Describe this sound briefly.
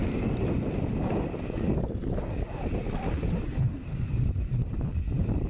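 Mountain bike descending a dirt trail at speed: wind buffeting the handlebar camera's microphone over the rumble and rattle of knobby tyres on dry, loose dirt. It is loud and constant.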